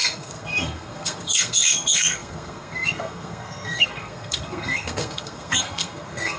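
A small bird chirping outside in short, repeated hooked calls, about one a second, with some clicks and smacks of eating close by, loudest around one and a half seconds in.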